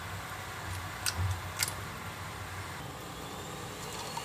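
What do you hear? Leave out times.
A cat eating from a small metal bowl: irregular light clicks and clinks as its mouth and the food knock against the bowl, over a steady low background hum.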